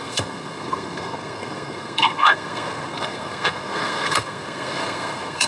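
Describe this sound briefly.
About six sharp clicks and light metallic taps from small objects being handled by hand.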